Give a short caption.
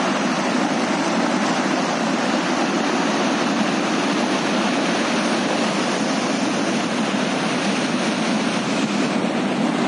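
Flash flood of muddy water and rocks pouring down a steep rocky gully: a loud, steady rushing noise.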